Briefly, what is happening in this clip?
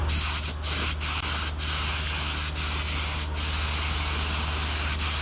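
Paint spray gun spraying sealer.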